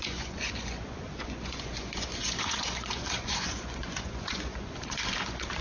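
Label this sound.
paper wrapper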